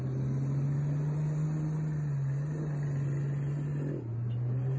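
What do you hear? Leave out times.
Off-road 4x4 engine revving hard under load as a stuck Toyota Land Cruiser is winched up out of a ditch.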